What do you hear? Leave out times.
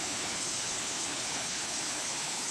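Large waterfall and the fast stream below it, a steady, even rush of water. The falls are running after a heavy downpour, which may have swollen them.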